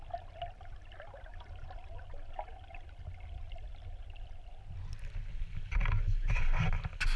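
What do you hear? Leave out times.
Stream water heard through a submerged camera housing: a steady, muffled rush.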